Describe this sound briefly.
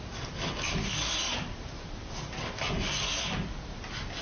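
A kitchen knife slicing through raw skin-on chicken on a wooden cutting board.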